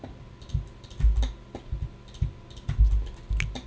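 Computer keyboard keys and mouse buttons clicking irregularly as 3D modelling software is worked, with a few dull low thumps mixed in.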